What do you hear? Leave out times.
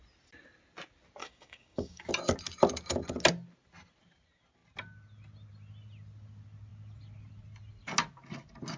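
Metal bar clamps being handled and tightened onto a wooden frame corner: scattered metallic clicks and knocks as the sliding jaw shifts on the bar and the screw is turned.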